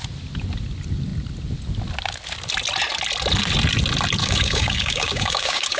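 Spring water pouring in a thin stream from a wooden spout onto stones, a steady splashing trickle that grows louder about halfway through, with a low rumble underneath.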